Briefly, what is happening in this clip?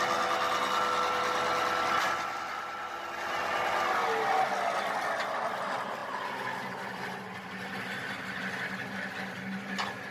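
Electric motor of a block-making machine running steadily while it vibrates concrete into the mould for a fresh hollow block.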